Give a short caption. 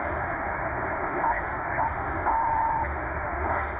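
Tecsun H-501x shortwave receiver's speaker hissing with band noise in upper-sideband mode as it is tuned down through the 20-metre amateur band.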